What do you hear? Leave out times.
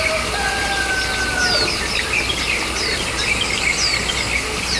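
Many short, high chirps repeating close together, the begging calls of Japanese white-eye nestlings with gapes open toward the parent at the nest.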